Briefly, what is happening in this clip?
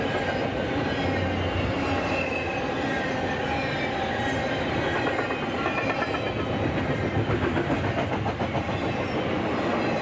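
A train rolling past on steel rails: a steady rumble of wheels on track, with high, wavering wheel squeal coming and going over it.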